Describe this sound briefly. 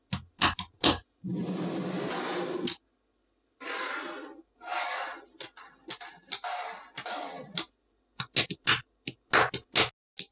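Small neodymium magnetic balls clicking sharply as they snap onto one another, in quick runs of clicks broken by short silent gaps.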